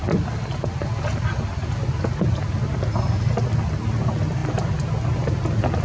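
Steady low outdoor rumble with scattered light clicks and taps. The sharpest click comes about a third of a second in and another about two and a half seconds in.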